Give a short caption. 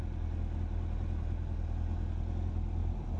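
A motor vehicle engine idling with a steady low rumble.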